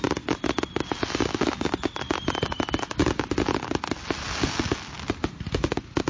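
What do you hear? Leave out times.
Fireworks going off in rapid, continuous bangs and crackles, with several short falling whistles from whistling fireworks.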